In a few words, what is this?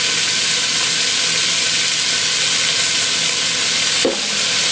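frying vegetables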